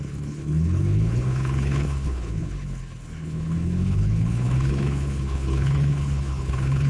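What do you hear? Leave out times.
A car engine is revved up and down again and again. The owner diagnoses rod knock and finds metal flakes in the oil.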